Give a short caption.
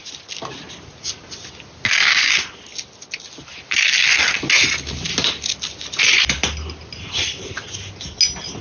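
Four short, scratchy scraping rasps of sandpaper and a plastic scraper rubbing across a ceramic floor tile, working grit into a chip.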